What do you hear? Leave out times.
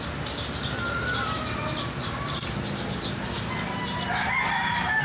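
Chickens clucking.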